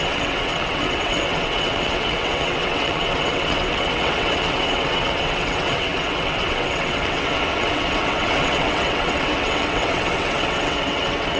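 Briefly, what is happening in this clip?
Clausing 1500 metal lathe running and turning down round stock, the cutting tool throwing chips. A steady machine noise with a constant high whine, no change in pace.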